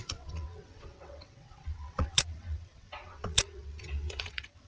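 Scattered sharp clicks of a computer mouse and keyboard keys, a few single clicks spaced a second or more apart, over a faint low rumble.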